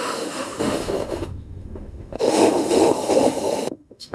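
A man slurping tea from a cup: two long, noisy slurps of about a second and a half each, with a third starting near the end.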